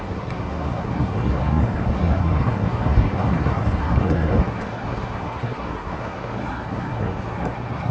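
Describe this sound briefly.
Low rumble of wind buffeting the microphone of a handheld camera carried on a run, mixed with city traffic noise.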